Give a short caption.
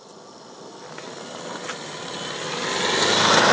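A car driving past on a slushy, snow-covered road.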